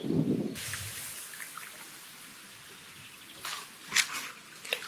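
A low rumbling noise that cuts off abruptly under a second in, then a soft hiss with several sharp drips of water, most of them in the second half.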